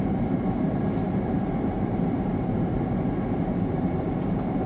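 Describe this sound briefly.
Steady engine and airflow noise inside the cabin of a Boeing 767-300ER descending on approach.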